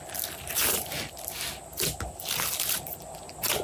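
Glossy slime being squeezed and kneaded by hands, with three short, sharp squelching pops about a second apart.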